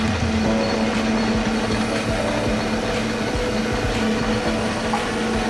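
Metal lathe running with its chuck turning, a steady mechanical hum from the motor and belt drive.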